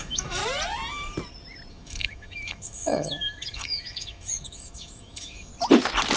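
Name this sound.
bell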